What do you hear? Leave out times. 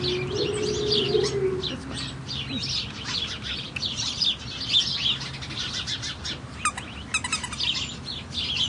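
Many small birds chirping continuously in a rapid, overlapping chatter.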